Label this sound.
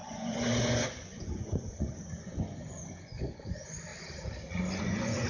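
off-road truck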